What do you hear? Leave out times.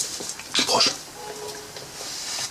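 A person drinking ayran, a yogurt drink, from a plastic cup, with scattered small gulps and mouth sounds.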